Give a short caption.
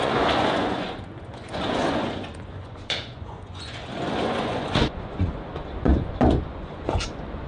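Building a fire: firewood handled and set down with sharp wooden knocks and thunks.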